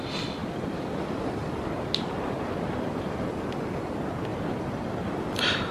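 Steady background hiss of room noise, with a single short, sharp click a little after one and a half seconds in.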